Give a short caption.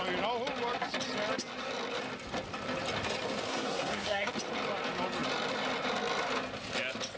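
People talking in the background over a steady mechanical running noise, with a few sharp knocks scattered through it.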